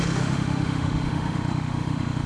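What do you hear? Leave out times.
A 125cc motorcycle engine running under way.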